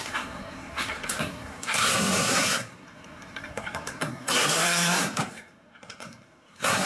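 Cordless drill-driver running in three short bursts of about a second each, driving out screws.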